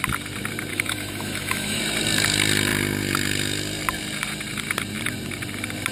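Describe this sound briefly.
ATV engines some way off, revving up and down as they work through a mud bog. Scattered sharp clicks and ticks come through over the engine sound.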